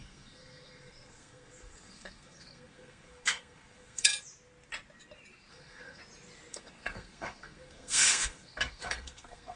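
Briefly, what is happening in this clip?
Scattered sharp clicks and taps of small parts and tools being fitted to a battery charger's metal case.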